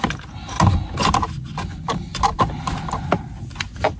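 Irregular hard plastic clicks and knocks of a multifunction switch (turn-signal and headlight stalk) being worked onto the steering column's track and pushed into place, the sharpest knock about a second in.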